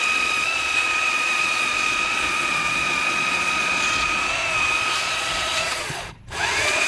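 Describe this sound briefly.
Battery-powered STIHL top-handle chainsaw running at full speed and cutting through a log, a steady high whine that dips slightly in pitch as the chain bites.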